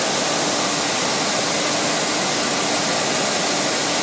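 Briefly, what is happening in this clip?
Steady rushing noise of gas-fired glass furnaces and their burner blowers, with a faint low hum running through it.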